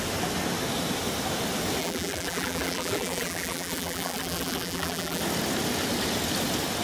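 EF65 electric locomotive with its freight train approaching from a distance: a steady low rumble with faint rail noise.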